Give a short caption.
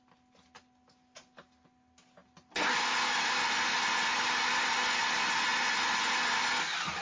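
Harrison M300 geared-head lathe running with the chuck spinning.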